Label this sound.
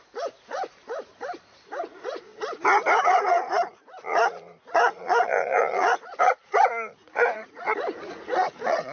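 dog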